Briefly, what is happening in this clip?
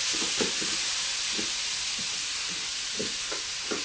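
Onions, scallion and pepper sizzling loudly in a little hot oil in a pot, just put in to fry, with a few knocks of a utensil against the pot.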